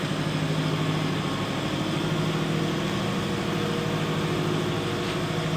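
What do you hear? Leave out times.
JCB 535-140 telehandler's diesel engine running steadily while the hydraulics raise and extend the boom.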